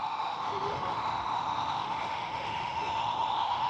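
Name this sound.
model train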